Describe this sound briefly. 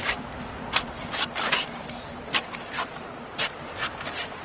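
Machinery clattering over a steady noisy rumble, with many irregular knocks and clicks.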